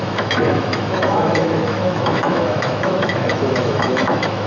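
Wrench turning the nut on a Hyundai Porter's front strut rod, making short metallic clicks about three to four times a second over steady workshop noise. The nut is being backed off to shift the rod and set the caster.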